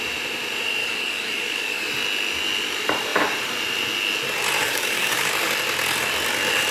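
Electric hand mixer running steadily with a high whine, its beaters churning a yoghurt and condensed-milk mixture in a glass bowl. Two short clicks come about three seconds in.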